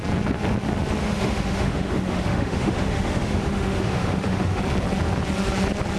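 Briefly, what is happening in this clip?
DJI Phantom 2 quadcopter's four motors and propellers buzzing steadily in flight, heard up close from the camera slung under the drone.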